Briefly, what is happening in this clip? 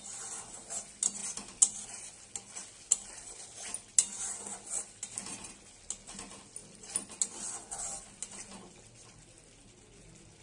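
Metal spatula scraping and clinking against a metal kadhai, stirring masala as it fries (bhuna) with a sizzle.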